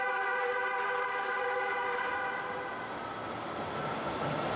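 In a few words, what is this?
subway train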